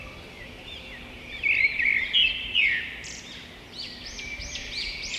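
Small birds chirping in many quick, overlapping calls, loudest about one and a half to two and a half seconds in.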